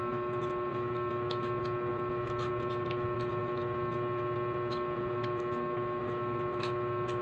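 A steady machine-like hum with two strong held tones, one low and one higher, at an even level, under a few faint crisp clicks of crunchy snacks being chewed.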